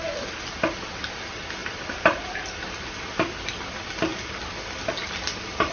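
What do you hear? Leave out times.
A saltfish fritter frying in shallow oil in a frying pan: a steady sizzle with frequent small pops and crackles, and a metal utensil now and then clicking and scraping in the pan. The oil is hot enough to brown the batter quickly, which the cook suspects means it may be too hot.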